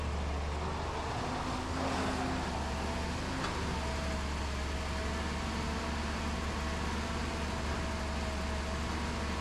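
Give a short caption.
Caterpillar tracked excavator's diesel engine running steadily under load, with a hydraulic whine that rises and falls in pitch as the arm digs, swings and dumps soil into a dump truck. A few sharp knocks from the bucket and falling dirt.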